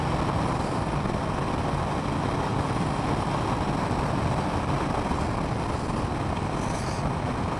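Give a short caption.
Steady rush of wind noise over an action camera's microphone on a motorcycle moving at road speed, with the bike's engine and tyre noise beneath it.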